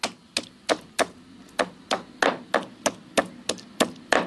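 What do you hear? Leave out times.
Large kitchen knife chopping raw pork on a thick round wooden chopping block, mincing it by hand.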